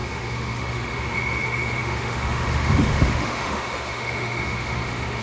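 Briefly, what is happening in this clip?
Carrier central air-conditioner outdoor condensing units running: a steady compressor and condenser-fan hum with a thin, steady high tone over it, and several brief rumbles now and then.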